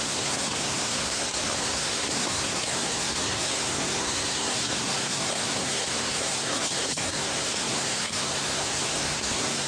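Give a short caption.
Heavy rain and floodwater rushing across a paved walkway, a steady, unbroken hiss.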